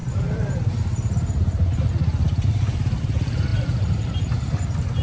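Motorcycle engines of a tricycle parade running at low speed close by: a steady low rumble, with people's voices in the background.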